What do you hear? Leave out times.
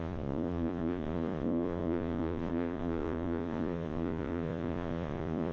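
Yamaha two-stroke dirt bike engine under way on a dirt trail, its pitch rising and falling over and over as the rider works the throttle. It is heard up close from the rider's helmet camera.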